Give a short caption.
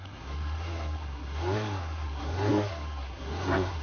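Mercedes car engine idling steadily.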